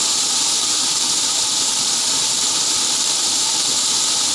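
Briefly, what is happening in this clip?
Fast-flowing creek water cascading down a narrow rock chute: a steady, loud rush with a bright hiss, unbroken throughout.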